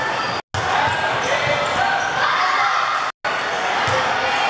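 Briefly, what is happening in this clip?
Gym hall ambience: overlapping chatter and calls of players and spectators with basketballs bouncing on a wooden court, echoing in the large hall.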